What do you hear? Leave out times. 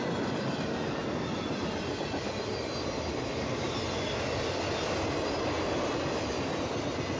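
Freight cars of a long mixed freight train rolling steadily past: an even, loud rumble and clatter of steel wheels on the rails, with a faint wavering squeal from the wheels.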